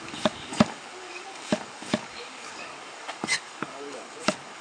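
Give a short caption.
Large knife chopping tomatoes on a wooden log chopping block: about ten sharp knocks, irregularly spaced, several coming in quick pairs.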